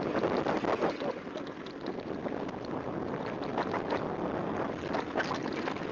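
Wind rushing over the microphone as a mountain bike rolls fast downhill on rough, cracked pavement, with tyre noise and scattered clicks and rattles from the bike jolting over the bumps.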